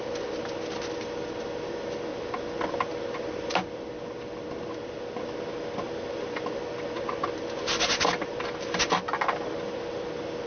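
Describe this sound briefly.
Scattered clicks, knocks and short rattling bursts of a wooden cabinet door and its metal hinges being handled and fitted onto the cabinet frame, over a steady hum.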